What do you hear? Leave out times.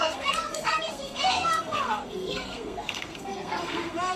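Young children chattering and calling out over one another while playing, their high voices overlapping throughout.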